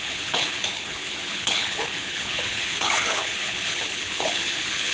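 Soya beans and shredded vegetables frying in a metal kadai, sizzling steadily while a metal spatula stirs them. The spatula scrapes and knocks against the pan every second or so.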